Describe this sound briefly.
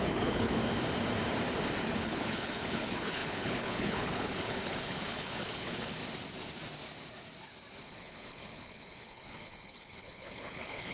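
Passenger coaches of a departing international train rolling past along the platform, a loud steady rumble of wheels on rail.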